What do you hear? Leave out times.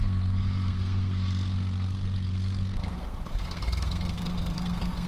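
Toyota pickup's engine running.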